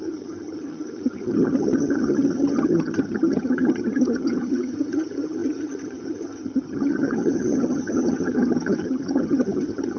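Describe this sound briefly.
Scuba regulator exhaust bubbling underwater.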